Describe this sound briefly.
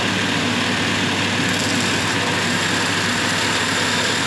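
Homemade bandsaw running steadily while its blade cuts a curve through a wooden board.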